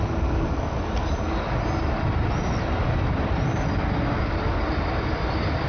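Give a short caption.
Czech class 123 electric locomotive running across the station tracks: a steady low rumble of wheels and running gear on the rails.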